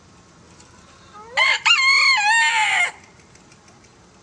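A Golden Sebright bantam rooster crowing once, a single loud crow of under two seconds that starts about one and a half seconds in.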